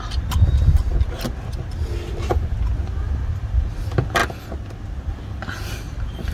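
Plastic trim-removal tool prying and scraping at a plastic push-pin clip on a car's wheel-well liner, giving scattered sharp clicks, over a low rumble.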